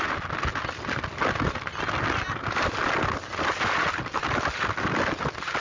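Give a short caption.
Wind rushing and buffeting against a phone's microphone while riding on the back of a moving two-wheeler, a loud steady rush broken by irregular gusts.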